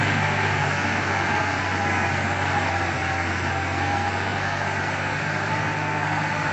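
Sonalika DI 740 III tractor's diesel engine running steadily under load, driving a rotavator through puddled paddy mud, with a faint steady whine above the engine note.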